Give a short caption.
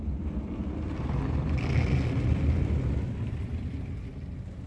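Water jets of a PDQ ProTouch Tandem touchless car wash spraying foam and water over the car's body and windows, heard from inside the cabin as a low, rumbling rush of spray.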